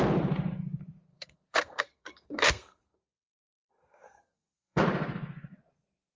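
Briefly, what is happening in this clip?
Rifle shots.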